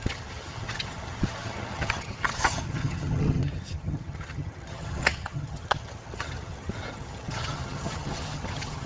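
Footsteps of a person walking on pavement, with scattered irregular clicks and rubbing from a handheld camera swinging while he walks. A brief low rumble swells and fades about two and a half to three and a half seconds in, the loudest sound here.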